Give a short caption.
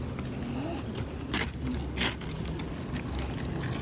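Walking and handling noise picked up by a handheld phone: scattered crunches and a few sharp clicks over a low steady rumble.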